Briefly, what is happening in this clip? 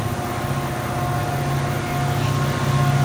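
Double-headed CC 205 diesel-electric locomotives on a long coal train.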